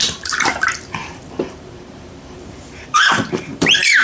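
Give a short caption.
Baby splashing water in a small inflatable vinyl duck tub.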